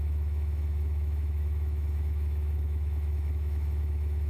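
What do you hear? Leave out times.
Cessna 172's piston engine and propeller droning steadily, heard inside the cabin.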